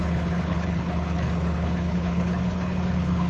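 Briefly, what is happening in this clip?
Heavy diesel engines of an excavator and a mud-stuck dump truck running with a steady low drone.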